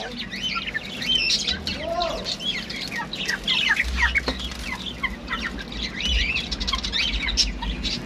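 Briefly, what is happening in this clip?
Brown laying hens clucking with many short high calls while pecking feed pellets, with quick tapping pecks among them.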